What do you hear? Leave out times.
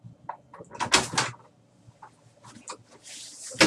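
A door opening or closing.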